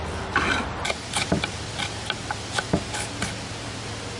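Knife chopping an onion on a wooden cutting board: about a dozen irregular knocks of the blade on the board, stopping about three and a half seconds in.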